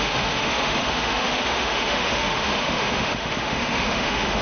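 Glider rolling over a grass airfield after touchdown: a steady rumble of the wheel and airframe on the ground, with air rushing past the cockpit.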